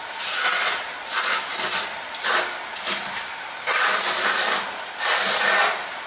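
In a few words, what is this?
powder rubbing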